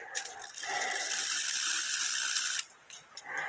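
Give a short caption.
The brass movement of an 1880s Alexander Fleig cuckoo clock being turned by hand at the minute hand arbor.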